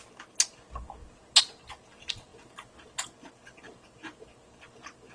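Close-miked chewing of a burger: soft, irregular wet mouth clicks, a dozen or so scattered through, with no steady rhythm.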